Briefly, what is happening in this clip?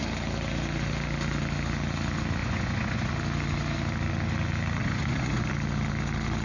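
Lawn mower engine running steadily, its pitch wavering slightly now and then.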